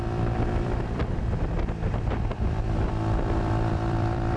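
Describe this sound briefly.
Motorcycle engine running under way.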